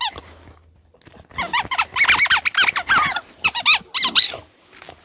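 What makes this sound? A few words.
squeaky toy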